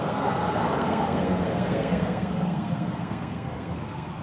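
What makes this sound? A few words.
vehicle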